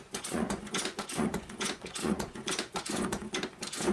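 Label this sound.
metal shaper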